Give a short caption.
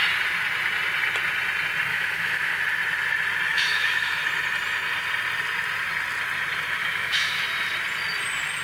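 Model train running: the steady rolling noise of a string of model hopper cars on the track, with the diesel engine sound from the ScaleTrains locomotive's onboard sound decoder. A few brief clicks sound along the way.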